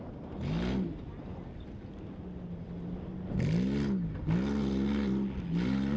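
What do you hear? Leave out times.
Off-road race buggies' engines revving hard as they accelerate across sand, the pitch climbing and dropping again and again with the throttle and gear changes.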